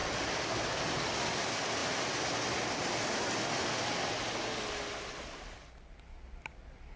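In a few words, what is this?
water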